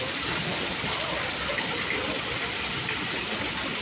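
Water from a small rock-garden fountain falling steadily into a shallow pool, with a sharp click about three seconds in.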